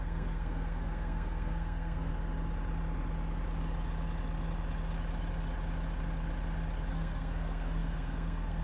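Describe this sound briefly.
Heavy-equipment diesel engines idling steadily, an even deep drone that does not change.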